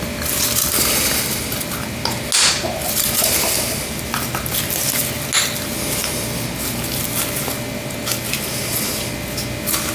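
Light metallic clinks and handling noise from a new snowmobile piston and its wrist pin being worked in gloved hands, with two sharp metal clicks about three seconds apart.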